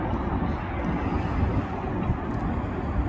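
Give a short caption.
Steady rumbling background noise, heaviest in the low end, with no distinct events.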